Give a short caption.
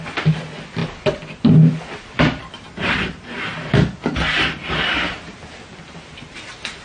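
Flat-pack chipboard desk panels knocking and rubbing as the desktop is set down and shifted on the frame.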